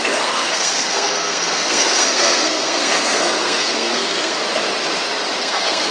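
Autorack freight cars rolling steadily past, with a continuous rumble and clatter of steel wheels on the rails. A thin, high wheel squeal sounds over it for the first couple of seconds.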